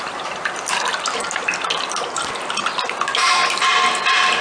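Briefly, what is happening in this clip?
Banana-peel water dripping in small irregular drops from a strainer into a glass bowl.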